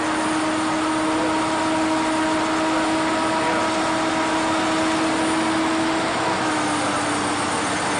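The diesel engines of a Valtra S 274 tractor and the Deutz-Fahr 8280 TTV it is dragging, running hard under heavy load in a tractor pull. The engine note is loud and steady, and its pitch sags slightly about six and a half seconds in.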